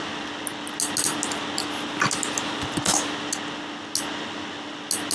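Computer keyboard keys tapped in scattered, irregular clicks while numbers are entered, the loudest about three seconds in, over a faint steady hum.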